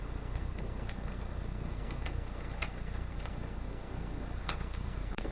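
Small screwdriver ticking and clicking against the tiny screws of an opened laptop while the screws are undone: scattered light ticks, with a sharper click about two and a half seconds in, over a steady low hum.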